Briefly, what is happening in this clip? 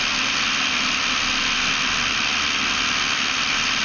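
Cessna 172 cabin noise in level flight: the piston engine and propeller drone steadily and loudly, unchanging throughout.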